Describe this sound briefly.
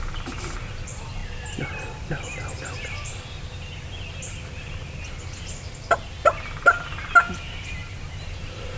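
Wild turkeys gobbling in loud, sharp bouts.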